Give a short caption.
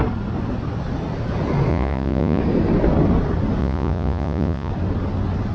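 Motorcycle engine running steadily on the move, with wind rushing over the microphone.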